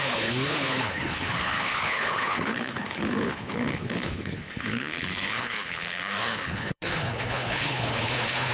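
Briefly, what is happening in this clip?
Suzuki RM250 single-cylinder two-stroke motocross engine, fitted without its FMF exhaust, revving hard as the bike is ridden on dirt. The pitch sweeps up and down again and again with the throttle and gear changes.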